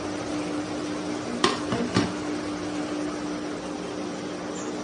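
Steady indoor hum with two light knocks about half a second apart, a little under two seconds in.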